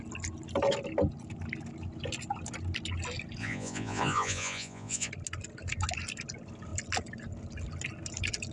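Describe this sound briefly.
Irregular drips and small splashes of water, with occasional sharp knocks, as a wet fishing hand line is hauled in over the side of a wooden outrigger boat.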